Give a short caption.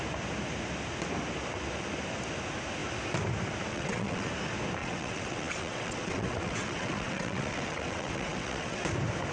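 Distant aerial fireworks bursting: about eight sharp bangs and low booms at irregular spacing.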